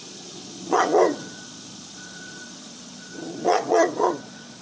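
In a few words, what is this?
dog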